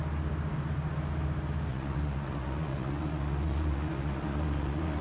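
Metrolink F125 diesel locomotive approaching the station: a steady, low engine drone that grows slowly louder.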